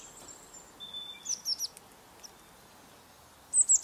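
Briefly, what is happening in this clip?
Small songbirds singing.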